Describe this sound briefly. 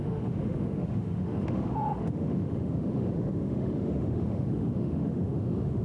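Steady, rough wind noise buffeting an outdoor camcorder microphone.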